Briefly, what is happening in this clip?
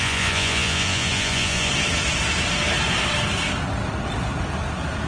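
Steam-powered sawmill's saw cutting through an oak log.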